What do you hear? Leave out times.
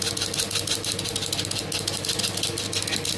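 A light-blue soft pastel stick scraped with a craft knife blade in rapid, even strokes, shaving pastel powder onto paper.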